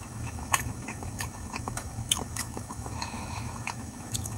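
A person chewing a mouthful of sushi with the mouth closed: faint, irregular soft clicks and smacks, a few each second.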